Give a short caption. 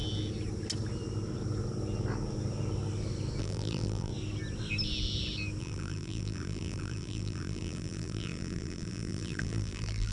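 A steady low motor hum on a bass boat, even in pitch throughout, with a few faint sharp clicks over it.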